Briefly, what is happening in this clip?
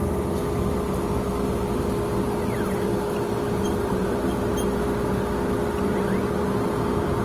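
Dust collection system running, a 1 hp Jet portable dust collector boosting the line to the main collector: a steady motor hum with air rushing through the hose and CNC dust boot as it sucks up a pile of sawdust.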